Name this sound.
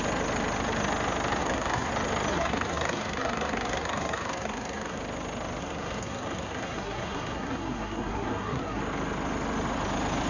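truck engine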